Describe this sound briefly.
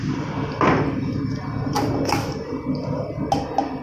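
Plastic blender jar and cup being handled: a few light clicks and knocks.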